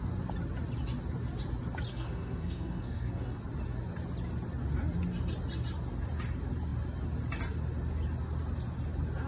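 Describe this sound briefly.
A steady, evenly pulsing high-pitched insect trill runs throughout over a low steady rumble, with a few light clicks scattered through it.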